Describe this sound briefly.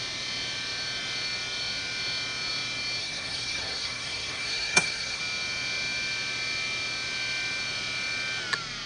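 Conner Peripherals CFS850A 3.5-inch 3600 rpm hard drive idling with a loud, steady whine of several high tones.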